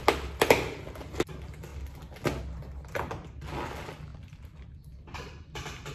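Plastic bubble wrap and a cardboard box being handled and crumpled: a run of sharp crackles in the first few seconds, then softer crinkling.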